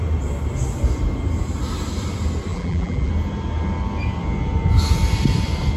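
New Intercity Fleet (Mariyung) electric train moving off from the platform: a steady low rumble with thin whining tones above it.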